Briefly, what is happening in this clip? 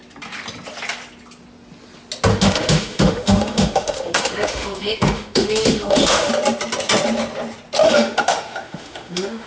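Liquid pouring and splashing at a kitchen sink.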